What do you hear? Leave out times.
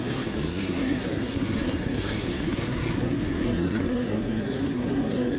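KTM 300 XC two-stroke dirt bike engine being ridden, revving up and easing off again and again.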